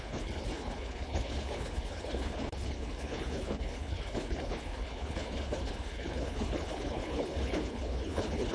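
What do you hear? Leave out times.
Model freight train rolling past: a steady rumble of boxcar wheels on the track, with fast, continuous clicking.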